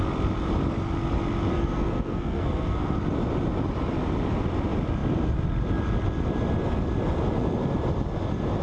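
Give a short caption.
Wind rushing over the microphone, together with the engine and tyre noise of a motorbike riding steadily along a road.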